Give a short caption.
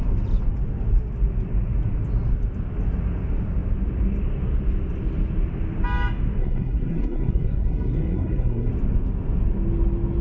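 Steady low road rumble of a car driving on city streets.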